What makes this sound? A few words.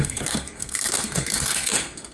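packaging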